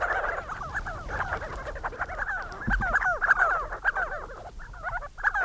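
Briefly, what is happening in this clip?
A flock of sandgrouse calling together: a dense, continuous chorus of guttural, croaking calls from many birds.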